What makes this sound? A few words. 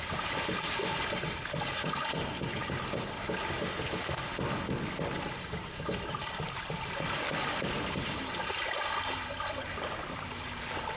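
lake waves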